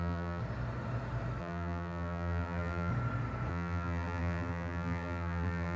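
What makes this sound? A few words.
tractor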